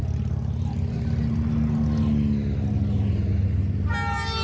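A group of motorcycles rides past on a highway, their engines making a steady, heavy low rumble. A horn toots once, briefly, near the end.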